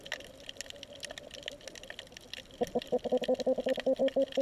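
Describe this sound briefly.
Underwater fish sounds.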